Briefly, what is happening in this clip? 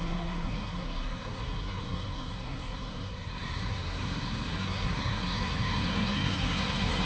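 Large farm tractor diesel engines (Fendt 828 Vario and Claas Axion 850) running under load as they drag land-levelling scrapers through soil, a steady low engine drone.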